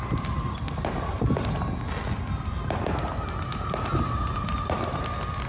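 Fireworks going off: about ten sharp bangs and pops at irregular spacing, one or two a second, over a constant rumble of more distant explosions.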